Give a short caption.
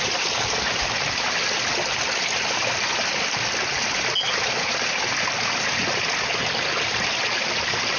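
Shallow stream trickling steadily over rocks.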